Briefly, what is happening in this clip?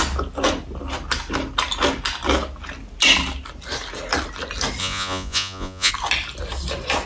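Close-up eating sounds of boiled snails and braised crab: irregular chewing and biting, with sharp clicks of shells being handled.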